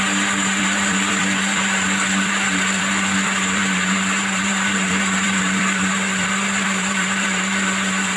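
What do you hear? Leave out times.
Electric mixer-grinder (mixie) grinding coconut chutney ingredients (coconut, green chilli, ginger, cashews, roasted gram). A few knocks as the jar and lid are settled.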